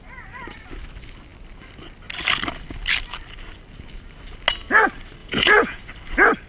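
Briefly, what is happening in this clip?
Hunting dog barking over and over.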